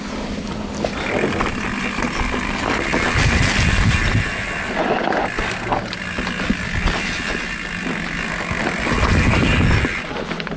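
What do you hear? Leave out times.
Mountain bike's rear freehub ratchet buzzing steadily while the rider coasts, with a couple of short breaks. Under it are tyre noise on the leaf-covered dirt trail, rattles and knocks from the bike over bumps, and a few low rumbles.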